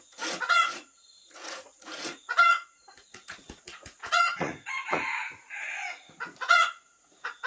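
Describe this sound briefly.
Chickens clucking.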